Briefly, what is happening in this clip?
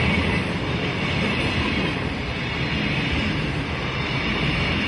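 Container freight train's wagons rolling past, a steady rumble with wind noise on the microphone.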